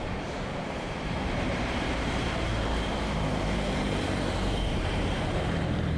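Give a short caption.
Street traffic noise: a steady rumble of motor vehicle engines running on the road.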